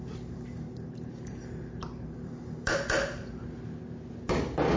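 A small knife stirring seasoning, meat and water in a slow cooker's stoneware crock: faint wet stirring, then two sharp clinks of the knife on the crock a little past halfway, and a couple of duller knocks near the end.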